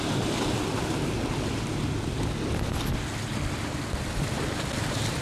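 Wind buffeting the microphone over choppy sea washing against a rocky shore, with a few brief knocks about two and a half seconds in.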